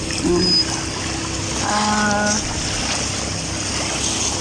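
Steady low outdoor rumble with a faint constant hum, and a short held voice-like call about two seconds in.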